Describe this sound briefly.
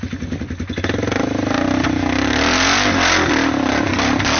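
Polaris Sportsman 570 ATV's single-cylinder engine running at low revs with an even beat.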